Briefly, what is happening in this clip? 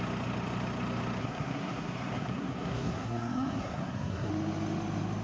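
2010 John Deere 310J backhoe loader's four-cylinder diesel engine idling steadily.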